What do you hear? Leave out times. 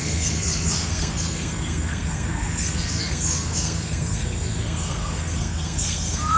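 Birds calling over a steady low background rumble.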